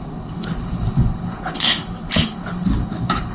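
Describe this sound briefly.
Handheld lighter clicking while lighting a gas camping stove.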